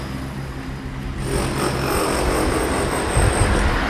zeitraumexit, Mannheim - Kazimir Malevich, eight red rectangles
street cleaning machine, poor dog, 11 in the morning and they drink to life
Mannheim, Germany, 1 August 2017, 15:06